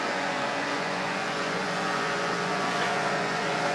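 Steady mechanical hum with several unchanging tones over a soft hiss: the room's background hum.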